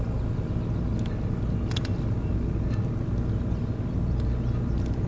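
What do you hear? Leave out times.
Steady low motor hum, with a few faint high chirps and ticks over it.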